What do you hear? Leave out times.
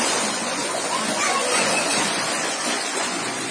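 Seawater surging into a rocky seashore cave and rushing across its stone floor around the shivalingas.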